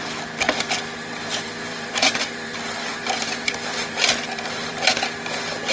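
PLA filament being drawn back out of a Micro 3D (M3D) printer's internal feed tube during its unload routine: a handful of sharp, irregular clicks about a second apart, the loudest about four and a half seconds in, over a faint steady hum.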